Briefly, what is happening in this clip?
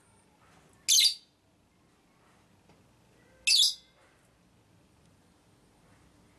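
Lovebird calling.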